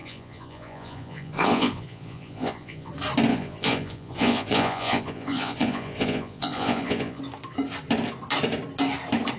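Steel spoon stirring a thin curry in a metal pan, scraping and clinking against the pan again and again, with one loud metal clank about one and a half seconds in.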